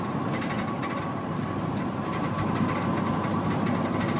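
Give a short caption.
Steady car-cabin noise of an engine running, with a thin steady whine.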